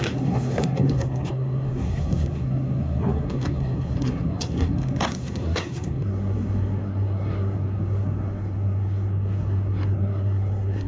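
Plastic anti-static bag crinkling as a graphics card is unwrapped, then a few sharp clicks a few seconds later as the card is handled and fitted into the case, all over a steady low hum that drops lower about halfway through.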